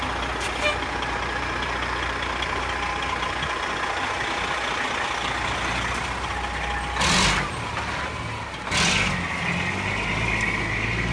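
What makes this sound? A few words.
truck engine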